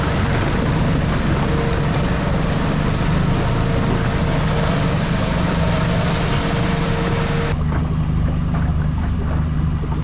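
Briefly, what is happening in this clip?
A small motorboat's engine runs steadily.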